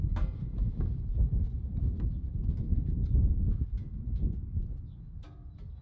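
Gusty wind buffeting the microphone: a loud, uneven low rumble that dies down about four and a half seconds in, with a few light knocks on top.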